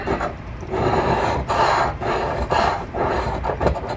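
A coin scraping the scratch-off coating off a paper lottery ticket on a wooden table, in a series of short back-and-forth strokes.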